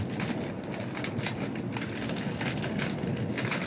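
Plastic coffee sachet crinkling as it is handled, a run of irregular small crackles over a steady background rush.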